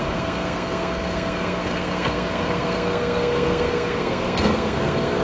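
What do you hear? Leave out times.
A portable bandsaw mill's motor running steadily at idle, a constant hum.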